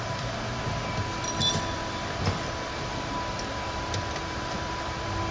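Steady workshop hum with a faint high whine, broken by a few light metallic clinks, the loudest about one and a half seconds in.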